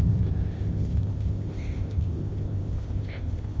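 Rain falling steadily in a storm, with a steady low rumble underneath.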